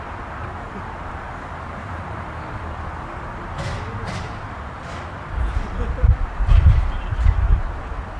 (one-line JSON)
{"title": "Calle Freud, Madrid, España - The parking sound", "date": "2018-11-29 19:15:00", "description": "This audio shows the different sounds that we can hear in the parking lot of the university campus located next to the train station.\nYou can hear:\n- Cars going in and out.\n- Doors of cars, opening and closening.\n- People talking far away.\n- Traffic noise far away.\n- Steps of people walking.\nGear:\n- Zoom h4n\n- Cristina Ortiz Casillas\n- Daniel Daguerre León\n- Carlos Segura García", "latitude": "40.54", "longitude": "-3.70", "altitude": "728", "timezone": "Europe/Madrid"}